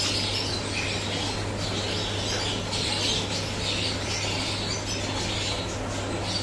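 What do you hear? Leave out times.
Many small birds chirping continuously over a steady low hum.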